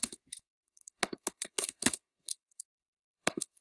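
Typing on a computer keyboard: sharp key clicks in quick clusters, then a pair of clicks near the end.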